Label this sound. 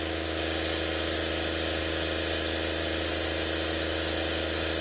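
sawmill engine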